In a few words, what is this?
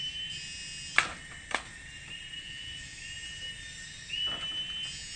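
bamboo pole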